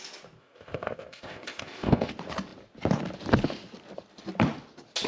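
Large cardboard shipping box being opened by hand: cardboard flaps scraping and knocking in an irregular run of short noises, with a few louder knocks.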